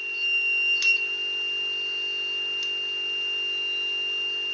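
A 2000 W power inverter's alarm buzzer sounding one steady high beep while its input capacitors charge from a car battery, before the load comes on. A low steady hum sits underneath, with a couple of faint clicks early on.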